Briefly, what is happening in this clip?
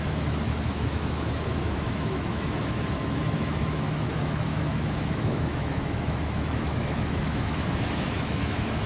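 Industrial plastics-processing machinery running in a factory hall: a loud, steady rushing noise with a constant low hum underneath.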